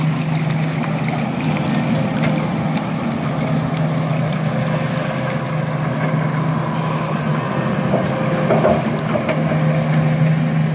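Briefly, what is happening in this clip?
An engine running steadily at a constant pitch.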